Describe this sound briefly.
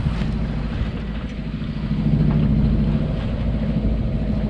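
A steel sailboat's engine running steadily under way, with wind and water noise.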